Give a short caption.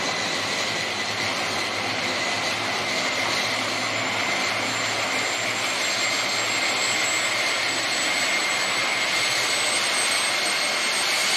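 Homemade turbojet engine, built from a Holset HX turbocharger, running on a jet kart: a steady rushing exhaust noise with a high whine.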